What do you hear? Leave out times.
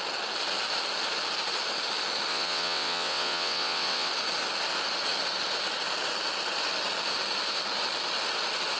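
Steady, unbroken rushing noise of the heating tool whose nozzle is held on the brass case necks, heating them to anneal them.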